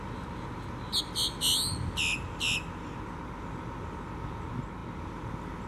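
Boat-tailed grackle calling: a quick series of about six loud, high notes, a few of them sliding down in pitch, starting about a second in. Under it runs the steady engine hum of a tour bus.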